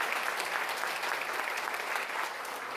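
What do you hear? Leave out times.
Audience applauding.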